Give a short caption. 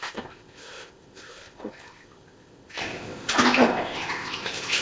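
Tail-light lenses being scrubbed by hand in a bucket of water.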